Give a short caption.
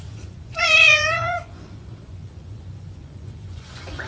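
Domestic cat meowing over and over: a run of five or six short, plaintive meows.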